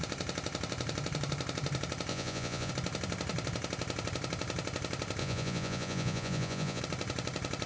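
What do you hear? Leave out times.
Hydraulic pump powering a hollow ram cylinder, running with a rapid, even rattling pulse as it pushes on a rusted pivot pin to press it out.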